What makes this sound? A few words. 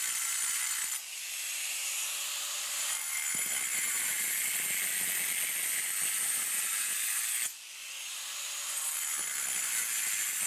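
power tools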